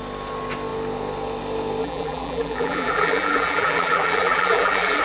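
A bench grinder motor runs steadily. About three seconds in, a high-speed steel tool bit is pressed against the grinding wheel and a loud, even grinding hiss starts as the steel is ground back.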